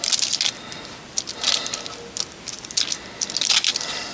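Thin wooden stir stick mixing two-part epoxy on a clear plastic sheet: soft, irregular scrapes and light ticks that come in a few short clusters.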